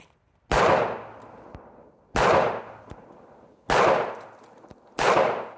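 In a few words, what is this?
pistol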